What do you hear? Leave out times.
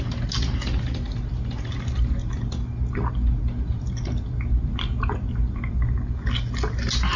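Close-miked chewing of chicken wings, with many small wet mouth clicks and smacks.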